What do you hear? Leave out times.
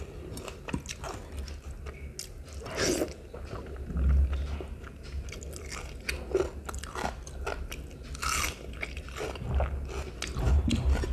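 A person chewing food close to the microphone, with irregular crunches and wet mouth clicks, a few of them louder.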